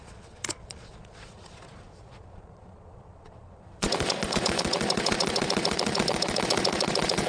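Semi-automatic AR-15 rifle in 5.56 mm bump-fired from the hip: after a click of handling under a second in, a rapid string of about ten shots a second starts about four seconds in and runs for some three and a half seconds.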